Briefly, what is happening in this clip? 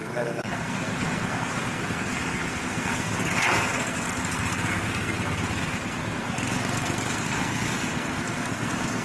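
Street noise of running motor vehicle engines with a low steady rumble, under indistinct background voices.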